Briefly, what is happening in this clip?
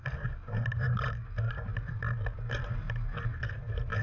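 Muffled low rumble with frequent knocks and scrapes, heard through a GoPro's waterproof housing as it rests against and bumps on a small aluminium-sided open boat.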